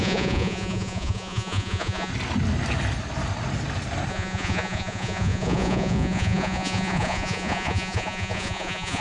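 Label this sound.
minibus engine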